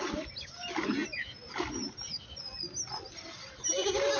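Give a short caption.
Cow being milked by hand into a steel bucket.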